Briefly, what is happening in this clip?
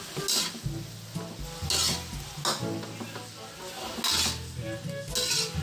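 Slotted metal spatula scraping and clanking against an aluminium wok as string beans and pork are stir-fried, over a steady frying sizzle. About five sharp scrapes come at irregular intervals.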